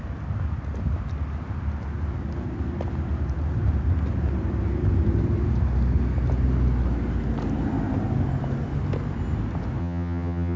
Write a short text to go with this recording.
This is the sound of the underpass which travels beneath the busy ring road around Oxford. The underpass is favoured by cyclists who cannot safely cross the insanely busy A road above, and by pedestrians. You can hear the parallel stacks of traffic; the heavy cars and lorries above and the delicate bicycle pings and rattles below. You can also hear the recorder bouncing a bit on me as I walked, and the unsatisfactory clicks of my holding the little Naiant X-X microphones I used in my little woolly mittens. Must make a better/quieter rig for those.